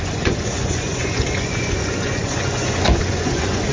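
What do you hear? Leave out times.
Thick chicken curry sauce simmering and bubbling in a frying pan, with a few sharp pops.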